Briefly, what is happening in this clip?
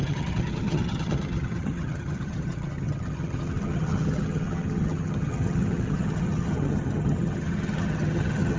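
Small outboard motor running steadily at low speed.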